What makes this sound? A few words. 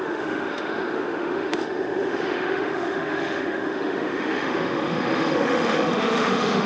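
airplane engine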